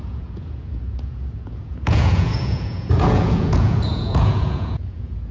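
Basketball bouncing on a gym floor: four bounces, the first about one and a half seconds in and the rest about half a second apart, each ringing out in the hall's echo.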